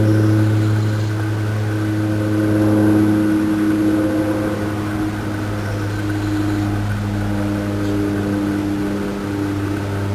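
A machine running steadily: a low hum made of several tones that drift slightly in pitch.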